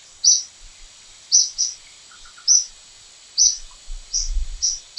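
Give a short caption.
A bird chirping over and over.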